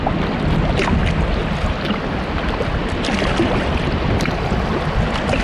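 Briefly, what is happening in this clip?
Kayak paddling on a river: short, irregular splashes and drips of the paddle in the water over a steady low rumble of wind on the microphone.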